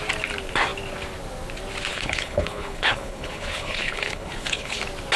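Paper naira banknotes being handled and counted: scattered soft crinkles and flicks of paper, with a faint wavering hum in the background.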